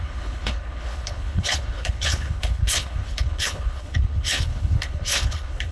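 Ferrocerium rod scraped with a knife in a quick, irregular run of short rasping strokes, several a second, throwing sparks.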